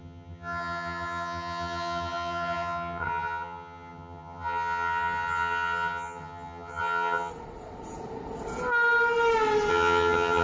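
Indian Railways locomotive horn on the oncoming train sounding several blasts, long and short, as it approaches and passes on the next track. The last blast drops in pitch as the locomotive goes by. Steady rail clatter from the moving train lies underneath.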